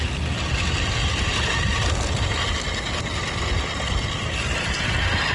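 Radio-controlled toy Corvette running on asphalt: a steady whir from its electric drive and hiss from its wheels rolling on the road, over a low, uneven rumble.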